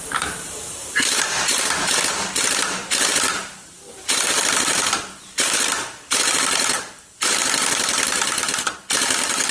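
Pneumatic impact wrench (air gun) hammering on a 30 mm hub/drive-shaft nut to shoot it loose. It runs in repeated trigger bursts, several short ones at first and then longer ones of a second or more, with pauses between.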